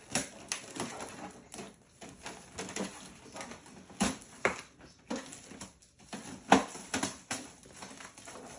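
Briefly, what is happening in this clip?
Clear plastic wrapping bag crinkling and rustling as it is pulled off a printer, in irregular crackles with frequent sharp snaps.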